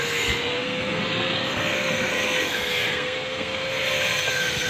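A motor's steady drone: one held hum that wavers slightly in pitch, over a constant hiss.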